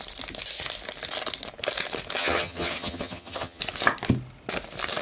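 Foil booster pack wrapper crinkling and crackling as it is handled and torn open, irregular and dying down near the end.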